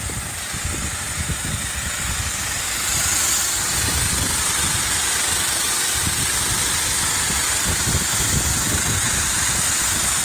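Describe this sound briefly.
Powerful water jet spraying onto LED floodlight housings and wet pavement in an IP66 water-jet test.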